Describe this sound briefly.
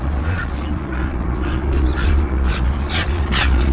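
Two dogs, a Norwegian Elkhound puppy and a white dog, playing rough, with short yips and whimpers scattered through.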